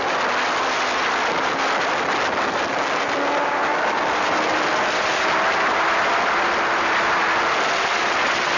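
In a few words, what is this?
vehicle engine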